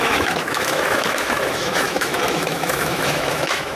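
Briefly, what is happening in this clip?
Skateboard wheels rolling over smooth concrete, broken by sharp clacks of the board popping and landing.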